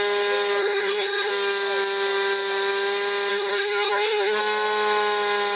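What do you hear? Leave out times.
Small model-airplane engine running on the bench.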